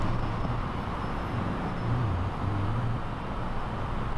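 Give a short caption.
Steady outdoor background noise with a low, uneven rumble.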